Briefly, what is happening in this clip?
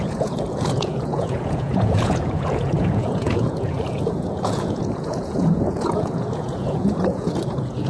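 Steady low rumble and wind on the microphone, with scattered light knocks and clicks as a rubber gasket is worked into place around a water-filled manhole's bolted steel rim.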